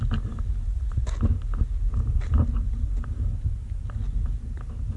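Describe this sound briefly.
Wind buffeting a handheld action camera's microphone in a steady low rumble, with scattered knocks and scrapes of hands and boots on granite as the climber scrambles up a steep rocky gully.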